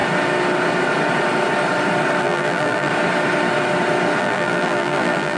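Cincinnati 230-ton hydraulic press brake's hydraulic pump and motor running steadily with the ram at rest: an even hum with a few held tones over a hiss.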